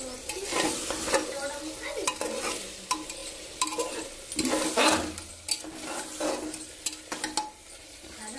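Metal spatula scraping and stirring chicken pieces frying in oil and masala in an open aluminium pressure cooker, with a sizzle under irregular strokes against the pot. The meat is being fried down until the oil separates.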